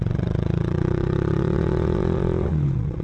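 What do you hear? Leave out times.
A Suzuki Satria F150 injection's single-cylinder engine running through a racing exhaust while the bike is ridden.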